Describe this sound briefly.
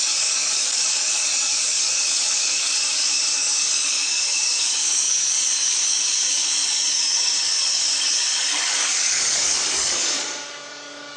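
Abrasive water jet cutter hissing steadily as its high-pressure jet cuts through a steel box-section beam.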